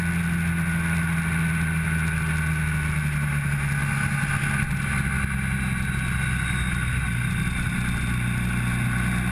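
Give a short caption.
Motorcycle engine heard from an onboard camera on the bike at track speed.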